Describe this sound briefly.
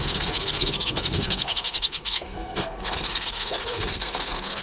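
A hand-held sanding disc rubbed in fast back-and-forth strokes along a hammer's painted wooden handle, giving a scratchy sanding noise broken by several short pauses.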